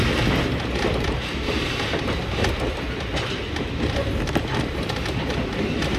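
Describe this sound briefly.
Diesel railcar running on the JR Tsuyama Line, heard from inside the carriage: a steady rumble of engine and wheels on the rails, with scattered clicks from the track.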